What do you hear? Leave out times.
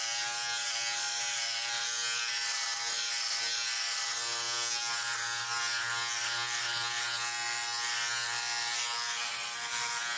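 Philips OneBlade hybrid electric trimmer-shaver running with a steady buzz as it is drawn over stubble on the jaw and neck.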